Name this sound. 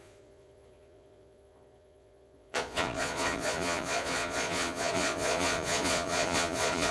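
power hacksaw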